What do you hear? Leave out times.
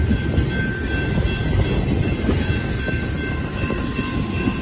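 BNSF double-stack intermodal freight train's well cars rolling past: a steady rumble of steel wheels on the rails, with faint steady high tones over it.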